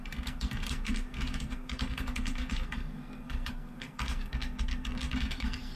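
Typing on a computer keyboard: a fast, irregular run of key clicks, with one louder key strike near the end.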